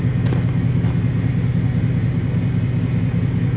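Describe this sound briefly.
Steady low engine hum running evenly throughout.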